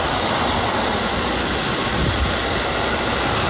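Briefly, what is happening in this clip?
Steady low rumble of vehicle engines and tyres driving along a street.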